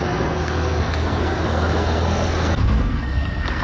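A motor vehicle running, with steady engine hum and road noise, and a single thump a little before the end.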